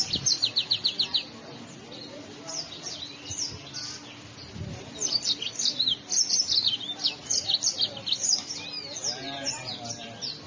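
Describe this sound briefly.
Yellow-fronted canary (Mozambique canary) singing.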